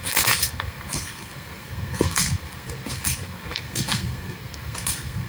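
Footsteps crunching through dry leaf litter, faint crackling strokes about once a second that grow weaker as the walker moves away.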